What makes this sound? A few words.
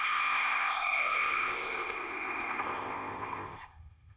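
human voice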